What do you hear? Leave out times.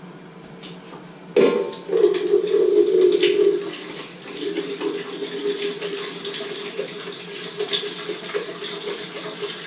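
A liquid pouring from a carton into a plastic measuring jug.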